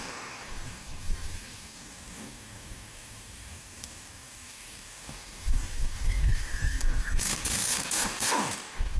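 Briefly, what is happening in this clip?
Socket ratchet undoing the engine mount bolts: bursts of rapid, even ratchet clicking, with scraping and knocking of the tool and bolts in between and quieter gaps.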